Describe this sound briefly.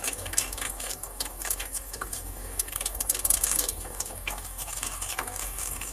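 Scattered metallic clinks and taps of tools and fasteners on a tractor's hydraulic cylinder mounting as it is being unbolted.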